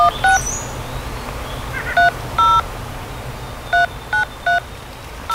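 Touch-tone phone keypad beeps: a tag or harvest authorization number being keyed into an automated game check-in phone line. About eight short two-note tones come in uneven groups of two and three.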